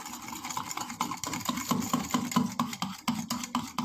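Wire whisk beating curd and powdered sugar in a steel bowl, the wires clicking and scraping against the metal in a quick, steady rhythm of several strokes a second, mixing until the sugar dissolves.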